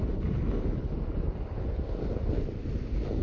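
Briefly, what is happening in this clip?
Wind buffeting the camera microphone in a steady low rumble, mixed with the rolling noise of a fat bike's 4.5-inch tyres on snow.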